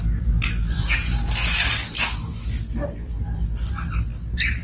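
Rustling and light knocks of branches, leaves and hammock fabric as two young monkeys climb a small tree and clamber onto a hammock, with a louder rustling stretch about one and a half seconds in.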